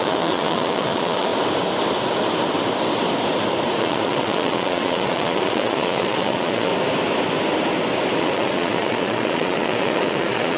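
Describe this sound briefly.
Waterfall and rapids on a rocky canyon creek: a loud, steady rush of falling and churning water.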